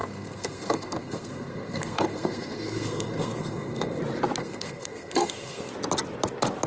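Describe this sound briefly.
Irregular sharp taps and clicks of hand tools working lead step flashing against brickwork, coming thick and fast in places.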